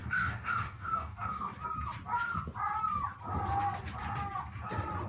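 Shetland sheepdog puppy giving a quick string of short, high-pitched whining yips, about two or three a second, while it plays.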